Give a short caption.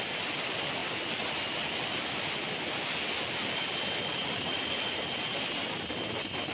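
A steady, loud machine noise with no rhythm or pitch changes.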